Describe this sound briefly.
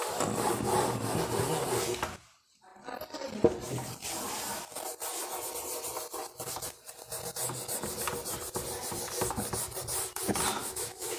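A whiteboard eraser rubbing back and forth across a whiteboard, wiping off marker writing.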